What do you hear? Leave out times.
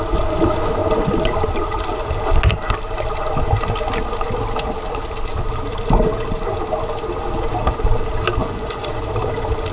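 Muffled underwater sound.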